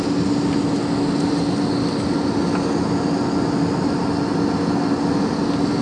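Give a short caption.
Steady cabin noise of a jet airliner in cruise, heard from a window seat over the wing: an even roar of engines and rushing air with a steady low hum running through it.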